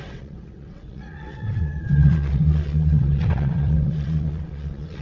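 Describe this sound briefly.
Dry, dusty red clay being crumbled and squeezed by hand, with a soft gritty crackle.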